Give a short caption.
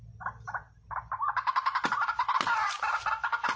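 A bird calling in a rapid, chattering stream.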